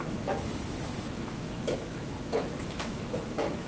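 Scattered sharp wooden clicks and taps of chess pieces being set down and chess clocks being pressed at nearby boards. There are about five in four seconds at uneven intervals, the loudest near the end, over a low steady hall background.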